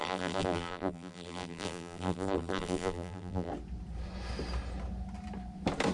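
Handling noise from hands working in a plastic RC boat hull while unhooking the cooling line from the ESC: an irregular run of light clicks and knocks, with one sharper knock near the end.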